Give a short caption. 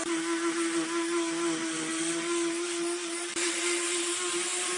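Angle grinder with a sanding disc running against end-grain wood: a steady motor whine over a hiss of sanding. The pitch shifts slightly a few times.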